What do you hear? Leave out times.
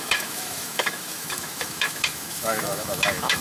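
A flat metal spatula repeatedly strikes and scrapes a black pan as boiled tapioca is chopped and mixed into fried beef, with the food sizzling underneath.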